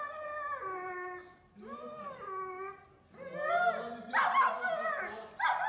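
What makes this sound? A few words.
dog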